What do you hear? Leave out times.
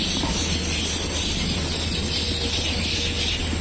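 Insects droning steadily at a high pitch, with faint scattered chirps and a low rumble underneath.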